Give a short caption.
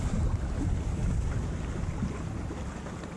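Wind buffeting the camera's microphone.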